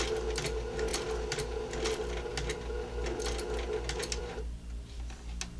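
Domestic sewing machine stitching slowly through a quilt's binding: a steady motor whir with the needle ticking as it goes, stopping a little before the end.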